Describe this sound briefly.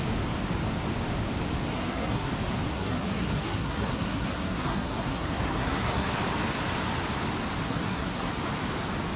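Ocean surf: waves breaking and foam washing in around the shallows, a loud steady rush that swells and eases as sets come in. Wind rumbles on the microphone underneath.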